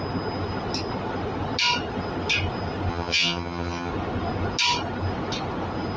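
Hammer blows on a steel valve-seat driver, knocking a new exhaust valve seat into its bore in the cylinder head. There are three heavy, ringing metallic strikes about a second and a half apart, with lighter taps between them.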